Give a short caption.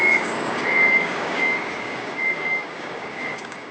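Reversing warning beeper of an RC construction model's sound module.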